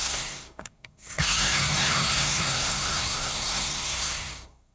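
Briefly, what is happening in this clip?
Electric screwdriver backing Phillips screws out of a laptop's bottom cover.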